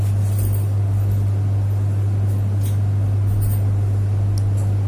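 A steady low hum, with a few faint light ticks as small plastic lancets are handled.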